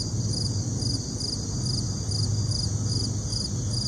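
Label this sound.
insect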